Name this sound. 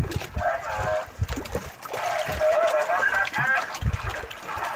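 wind and sea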